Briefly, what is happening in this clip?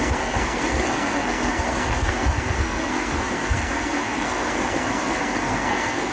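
Canal water rushing steadily, with irregular low rumbles.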